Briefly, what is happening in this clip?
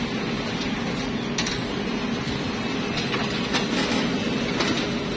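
Steady hum of a Canon imageRUNNER Advance 4235i copier, with a few rustles and clicks of paper sheets being handled.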